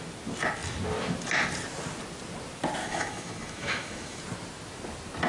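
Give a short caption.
Kitchen knife cutting mango slices into small pieces on a wooden cutting board: irregularly spaced sharp taps of the blade meeting the board, about seven in all.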